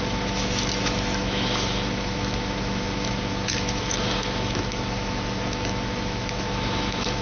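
Small clicks and light scraping as fingers handle an iPhone 6 display assembly and its tiny parts, with one sharp click a little past the middle. A steady electrical hum lies under it.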